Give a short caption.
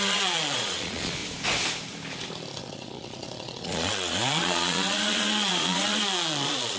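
Two-stroke chainsaw revving up and dropping back to idle several times.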